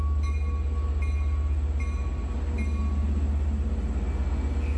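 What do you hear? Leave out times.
Long Island Rail Road diesel train passing through a grade crossing.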